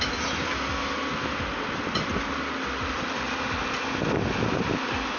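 Tracked excavator's diesel engine running steadily, with two sharp clicks and a cluster of thuds about four seconds in.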